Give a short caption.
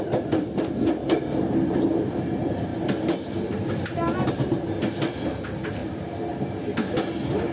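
A passenger train's carriages rolling into a station. The wheels clatter steadily over the rail joints, with a brief wheel squeal a few times.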